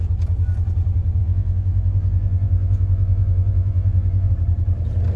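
Engine of a small vehicle running steadily at low speed: an even, low pulsing throb that grows a little louder near the end.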